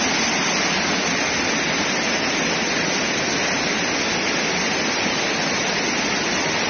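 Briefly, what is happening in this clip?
Elephant Falls, a two-tier mountain-stream waterfall, rushing steadily close by: an even, unbroken hiss of falling water.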